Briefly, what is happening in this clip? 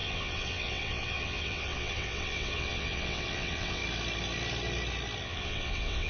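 Diesel engine of a truck-mounted water well drilling rig running steadily under a high whine. Its low hum steps up and down a few times.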